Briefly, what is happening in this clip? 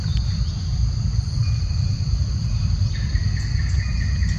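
Steady high-pitched drone of forest insects, unbroken throughout, over a low rumble.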